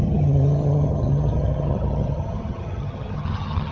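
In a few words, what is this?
truck engine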